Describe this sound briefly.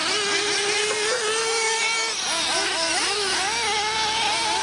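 High-revving .21 nitro engines of several 1/8-scale RC buggies racing. Their high-pitched whines overlap and keep rising and falling as the cars accelerate and back off around the track.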